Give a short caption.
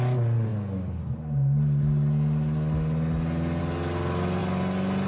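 Straight-piped mini truck's engine and exhaust, heard from inside the cab with the window down, loud as the truck pulls away and accelerates.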